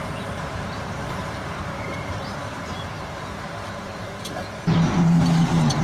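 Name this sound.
background noise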